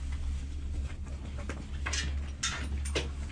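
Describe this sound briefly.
Ten-seat Doppelmayr gondola cabin passing over a line tower's sheaves.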